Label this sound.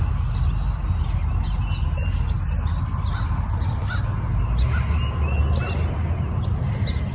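insects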